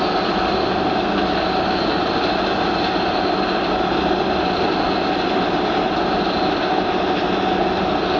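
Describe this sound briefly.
Mobile tracked impact crusher running under load, crushing reinforced-concrete and ceramic demolition rubble.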